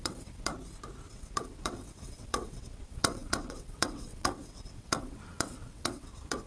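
Pen writing on a board: irregular short taps and light scratches of the tip, about two or three a second, as Devanagari letters are written.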